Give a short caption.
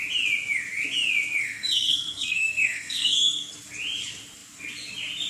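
Chinese hwamei (Garrulax canorus) singing: a rapid, varied stream of slurred whistled phrases.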